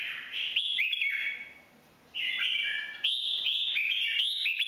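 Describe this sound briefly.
Red-whiskered bulbul singing.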